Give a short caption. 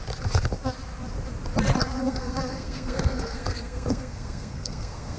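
Honeybees buzzing in flight around open hives, a wavering hum that swells and fades as bees pass close. A low rumble runs underneath, with a couple of sharp knocks.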